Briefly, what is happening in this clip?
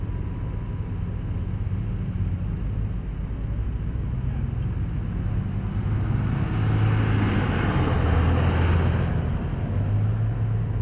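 A vehicle passing close by.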